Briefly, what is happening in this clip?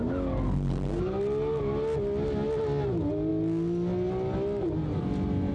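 Porsche 911 GT3 RS flat-six engine revving up and down again and again through the gears, with tyres squealing as the cold tyres slide in a drift, heard from inside the cabin.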